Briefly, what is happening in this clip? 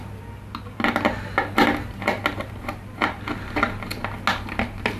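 Small clicks and taps of hands working with switches, wires and hand tools on a tabletop during switch wiring.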